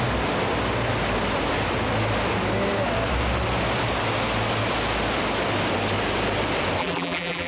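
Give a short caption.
Fast boat powering through churning tidal rapids: a loud, steady rush of water and wind, with the low drone of the boat's engines wavering underneath.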